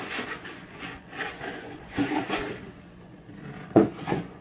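Cardboard box being handled and folded, with rubbing and scraping, then a sharp knock about four seconds in as it is put down.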